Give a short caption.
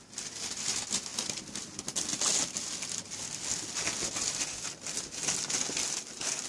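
Rustling and crackling handling noise from a phone being carried and turned.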